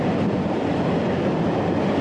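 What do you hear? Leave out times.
Container wagons of a freight train rolling past, a steady rumble of steel wheels on the rails.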